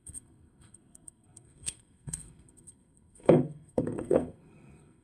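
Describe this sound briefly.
Hands handling crochet work on a tabletop: a few light clicks and taps.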